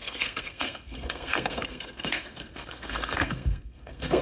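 Clear plastic packaging rustling and crinkling as it is handled, with irregular light clicks and taps.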